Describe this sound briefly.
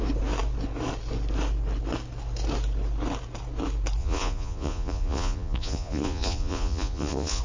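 Close-up crunching and chewing as hard freezer ice chunks coated in buckwheat are bitten and crushed between the teeth, with a dense run of cracks and crackles.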